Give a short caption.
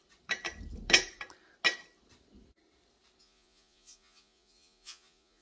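Glass jars handled while straining an alcohol mushroom tincture through cheesecloth.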